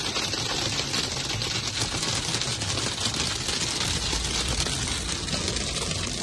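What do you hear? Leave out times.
Hailstones hitting a car's roof and windshield, a dense, steady clatter of rapid hits heard from inside the car.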